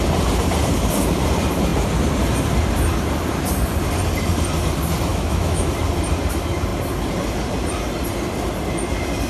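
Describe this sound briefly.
Long freight train of autorack cars rolling past close by: a steady low rumble and rattle of the cars.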